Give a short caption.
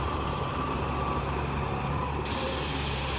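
Yanmar tractor's diesel engine running steadily under load as it pulls a rotary tiller through mud.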